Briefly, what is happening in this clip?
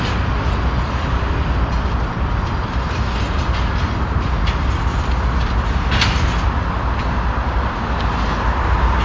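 Steady low diesel rumble of a Union Pacific freight locomotive standing on the track with its engine running.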